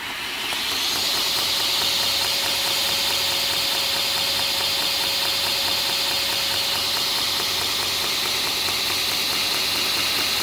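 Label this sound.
belt grinder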